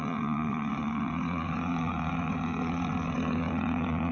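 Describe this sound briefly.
Backpack power mist blower's two-stroke engine running steadily while it blows granular fertilizer over a rice crop.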